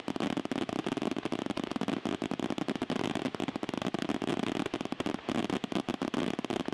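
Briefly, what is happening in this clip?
Aerial fireworks display: a dense barrage of shells bursting and crackling.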